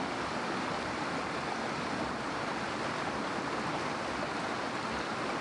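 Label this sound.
water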